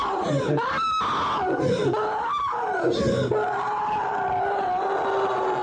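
A woman screaming and groaning in an exorcism recording, her voice sliding up and down in pitch, then settling into one long held wail for the last couple of seconds. The recording is presented as a real exorcism of a woman said to be possessed, whom doctors had diagnosed with schizophrenia.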